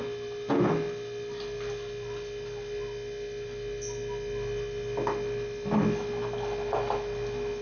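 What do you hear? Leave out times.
Dishes being washed by hand at a kitchen sink: scattered clinks and knocks of crockery and plastic containers, and a sponge scrubbing.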